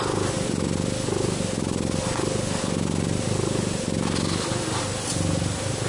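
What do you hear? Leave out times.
Domestic cat purring.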